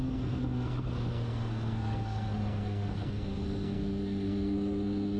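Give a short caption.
Triumph Speed Triple R 1050's inline three-cylinder engine under way at road speed. Its note rises and falls several times as the throttle is opened and eased, over a steady rush of wind.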